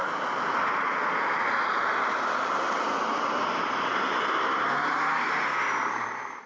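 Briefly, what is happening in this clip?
Boeing 777's twin GE90 turbofan engines at takeoff thrust through the takeoff roll and lift-off.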